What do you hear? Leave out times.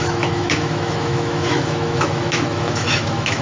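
A metal spoon scraping and clicking irregularly against a steel pan as thick masala paste is stirred while it fries, over a steady background hum.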